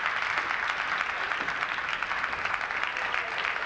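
Spectators applauding steadily between points of a table tennis match, a dense continuous clapping.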